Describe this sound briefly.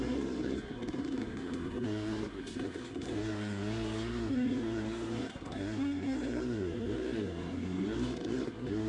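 KTM 300 XC dirt bike's single-cylinder two-stroke engine being ridden off-road, its pitch rising and falling constantly with the throttle. Short knocks and rattles from the bike run through it.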